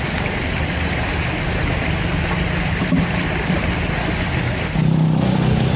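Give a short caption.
Steady rush of flowing river water.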